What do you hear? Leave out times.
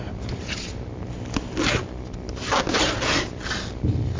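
Blue painter's masking tape being pulled off its roll in short rasping rips and rubbed down along a car's rocker panel, with scattered small clicks of handling.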